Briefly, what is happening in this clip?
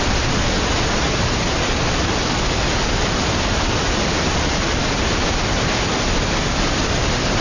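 Steady, loud pink noise: an even hiss like static from a radio not tuned to a station, with no tones, beats or changes.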